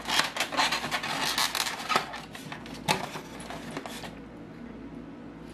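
Quick clicks and rustling of a plastic egg carton being opened and eggs taken out, with one sharper click about three seconds in. The handling dies down about four seconds in.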